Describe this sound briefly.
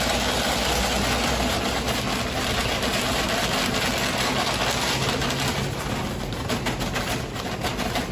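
Powdered filler pouring from a bag into a plastic bucket of water.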